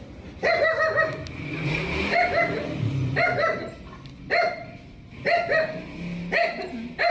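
A dog barking repeatedly: about seven short, loud barks, roughly a second apart.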